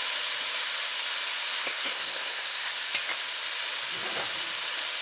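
Onions, mushrooms, bell peppers and garlic sizzling steadily in olive oil in a stainless steel pot. A few light clicks come as a spatula stirs them.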